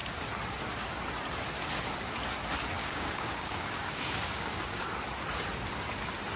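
Steady rushing of river water, an even noise with no rhythm, with a short louder swish near the end.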